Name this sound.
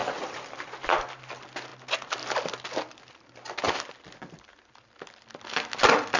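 bubble wrap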